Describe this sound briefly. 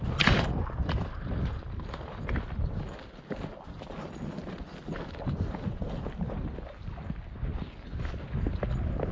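Quick, irregular footfalls on dry, stony ground as the camera is carried fast through scrub. Twigs and brush scrape past.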